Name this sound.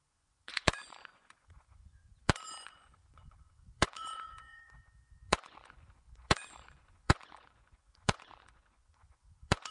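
pistol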